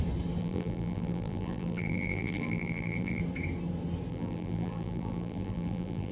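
Steady low rumble and hum of a Hiroshima Electric Railway 1900-series tram (ex-Kyoto City tram) heard from on board. About two seconds in, a high-pitched tone sounds for about a second and a half.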